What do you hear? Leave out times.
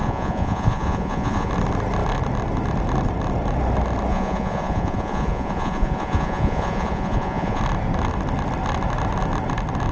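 Motorcycle on the move: steady, loud wind rush over the microphone with the bike's engine running underneath.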